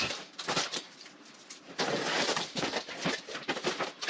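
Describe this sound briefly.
Cardboard box being opened and handled: irregular rustling, scraping and knocking as the flaps are pulled open and the packaging inside is moved.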